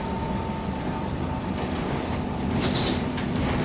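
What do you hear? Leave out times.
Cabin noise of a NABI 45C-LFW city bus under way: a steady engine and road rumble with frequent rattles from the bus body and fittings. A thin whine runs through it, drifting slightly in pitch.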